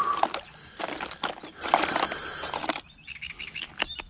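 Small songbirds chirping and twittering in quick high notes through the second half, after a couple of seconds of rough rushing noise.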